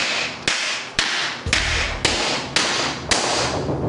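Hammer striking a homemade steel plumbing-reducer installer to drive a new seal into an M32 gearbox cap: seven sharp strikes about two a second, each ringing briefly, stopping a little after three seconds in.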